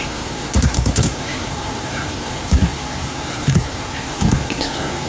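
Computer keyboard keys tapped in short bursts while a number is entered: a quick run of several keystrokes about half a second in, then single taps around two and a half and three and a half seconds in and a few more shortly after.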